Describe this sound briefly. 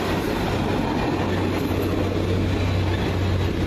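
Long train of steel passenger cars rolling steadily past, wheels running on the rails in an even, continuous noise.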